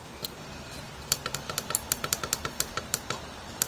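Small tactile push buttons on a boost converter module's control board clicking repeatedly as the charge current setting is stepped: one click, then a quick run of about a dozen clicks in the second half.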